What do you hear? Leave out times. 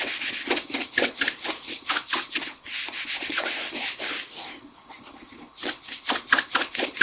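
Fingers rubbing shoe polish into the toe cap of a black leather shoe to raise a shine.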